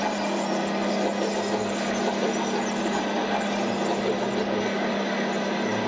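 Radio-controlled crawler bulldozer running steadily as it moves along on its tracks, an even mechanical drone with a constant hum.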